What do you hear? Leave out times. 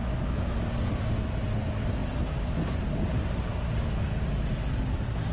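BMW R 1300 GS boxer-twin engine running on the move, its pitch rising and easing with the throttle through the bends, under a steady rush of wind and road noise.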